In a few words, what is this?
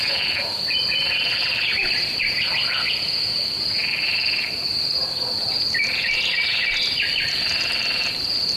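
insects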